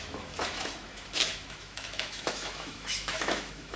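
Plastic cling film being pulled off its roll and wrapped around a pillow, with irregular crinkling and rustling.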